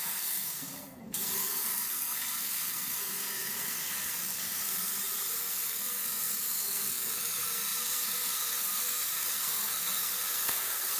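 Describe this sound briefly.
LXJ1325 laser cutting machine cutting a metal tube held in its rotary chuck, with a steady, loud hiss.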